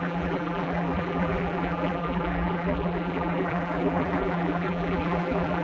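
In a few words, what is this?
jet engine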